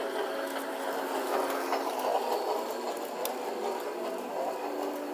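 Toy Christmas train running around its track: the steady whir of its small motor with the rattle of its wheels and gears.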